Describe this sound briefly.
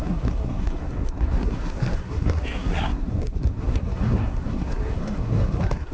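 Strong wind buffeting the microphone.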